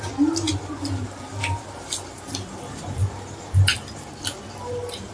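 Close-up eating sounds: wet squelching and scattered sharp clicks and smacks as a piece of pork hock in thick kare-kare peanut sauce is pulled apart by hand and chewed.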